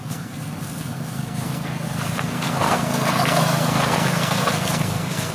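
A motor engine hums steadily, growing louder about halfway through and easing off near the end, like a vehicle passing.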